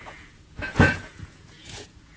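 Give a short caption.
Hard plastic eyepiece case being opened and handled: the screw-top lid comes off and the plastic parts knock and click several times.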